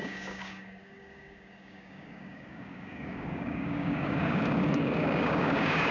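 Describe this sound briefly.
Thunderbird 2's jet engines as it flies low overhead.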